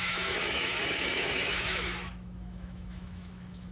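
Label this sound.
chainsaw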